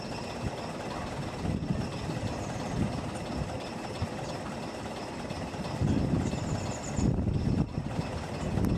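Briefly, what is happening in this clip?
A heavy engine running steadily at idle.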